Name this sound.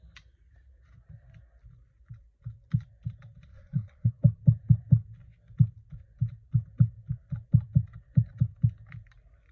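hand tapping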